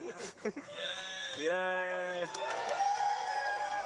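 Convention panel audience cheering: several people holding long, high-pitched whoops that overlap, starting about a second in, with a few scattered claps.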